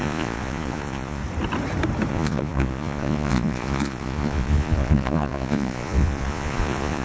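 Wind buffeting the microphone over the wash of ocean waves: a loud, uneven low rumble. Scattered clicks and rustles come from a fish being handled in a plastic bag.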